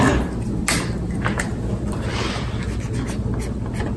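A sharp click at the start and a smaller one about a second in, then the faint scratching of a Sharpie felt-tip marker writing on tape wrapped around a plastic spray bottle.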